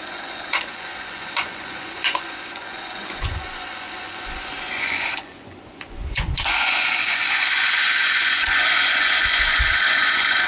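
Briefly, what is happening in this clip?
Sony TC-K590 cassette deck's tape transport being tried out: scattered clicks from the mechanism.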